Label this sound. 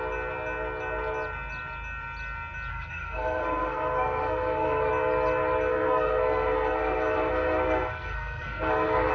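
train horn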